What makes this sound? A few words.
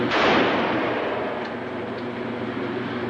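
gunshot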